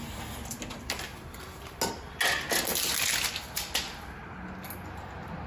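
Light clicks and scrapes of a utility knife and metal straightedge working stacked window tint film against glass, with a cluster of sharper clicks and crackling about two to three and a half seconds in.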